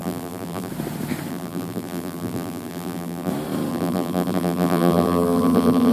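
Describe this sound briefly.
Radio-controlled model airplane engine running at low throttle with a couple of short blips.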